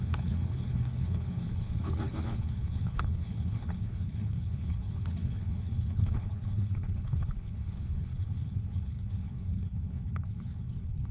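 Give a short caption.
Car driving at road speed, heard from inside the cabin: a steady low rumble of engine and tyres on pavement.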